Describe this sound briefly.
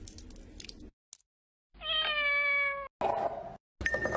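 A run of kitchen sounds.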